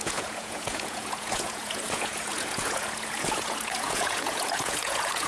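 Shallow stream water trickling and running, with scattered faint clicks and rustles.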